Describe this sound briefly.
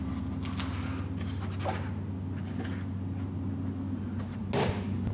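Shoes and hands scuffing and scraping against a brick pillar as a person climbs it.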